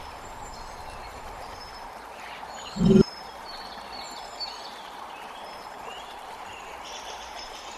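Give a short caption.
Elephant trumpeting.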